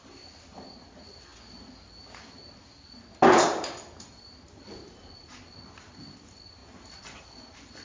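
Steady, evenly pulsing high chirping of a cricket, with one loud, sudden, noisy burst about three seconds in that fades within a second.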